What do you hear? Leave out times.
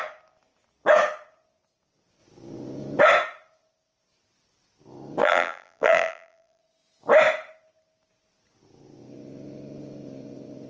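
Border Collie puppy barking at the TV.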